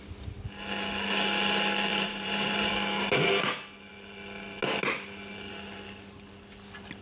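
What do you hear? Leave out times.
Cassette transport of a National Panasonic RQ565D radio-cassette recorder running with a steady motor hum.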